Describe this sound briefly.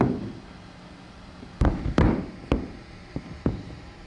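Quadruped robot dog's rubber-tipped feet knocking on a wooden floor as it shifts and steps to keep its balance: about seven irregular knocks.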